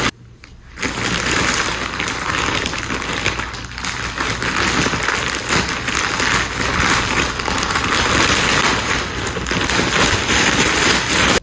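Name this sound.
plastic bag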